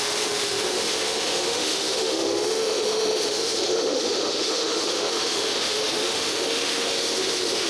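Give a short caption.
Several speedway motorcycles' 500cc single-cylinder engines racing around a dirt oval. Their pitch rises and falls as the riders throttle on and off through the bends.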